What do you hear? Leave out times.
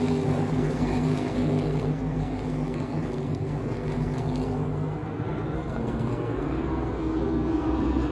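A pack of asphalt Modified race cars lapping the oval, their V8 engines droning together. The sound swells and eases several times as the field comes past and moves away.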